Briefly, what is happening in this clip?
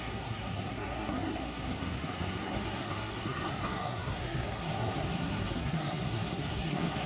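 Boeing 737 MAX 8's CFM LEAP-1B turbofans at takeoff power: a steady rushing jet noise with deep rumble as the aircraft rolls, lifts off and climbs away.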